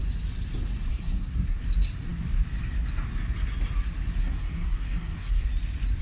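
Train moving along the tracks: a steady low rumble with a few short clicks and a faint high squeak.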